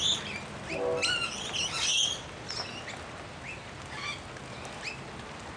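A mixed flock of Australian honeyeaters and lorikeets feeding on the ground: scattered short chirps and squawks, loudest around one and two seconds in, with one brief nasal honk-like call about a second in.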